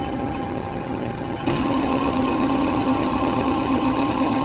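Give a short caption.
Haas TL-15 CNC lathe running under power: a steady electric whine and hum from the machine's motors and drives.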